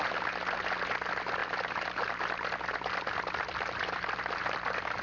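Dense, steady crackling noise over a low, even hum.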